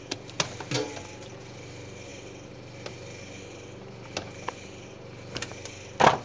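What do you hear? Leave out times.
Scattered clicks, taps and scrapes from gloved hands handling wires and metal in an open electrical breaker panel, over a steady background hum.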